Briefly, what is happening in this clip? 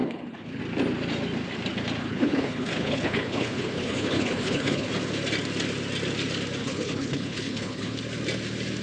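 Tractor engine running steadily while it pulls a grain drill.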